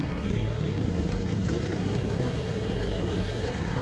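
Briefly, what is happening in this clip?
Small single-cylinder four-stroke mini bike engines running under throttle, the revs rising and falling.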